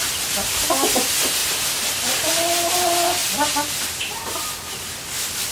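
Chickens calling, several short clucks and one longer, steady call lasting about a second near the middle, over the rustle of loose hay being dropped into a stall.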